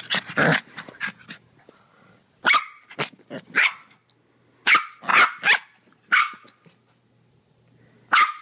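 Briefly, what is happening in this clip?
Four-month-old Maltese puppy play-barking while a hand plays with him: short, high-pitched yaps in quick groups of two or three, about a dozen in all, with brief pauses between the groups.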